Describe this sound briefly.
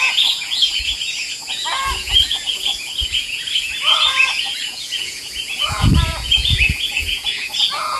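Outdoor garden ambience: many small birds chirping.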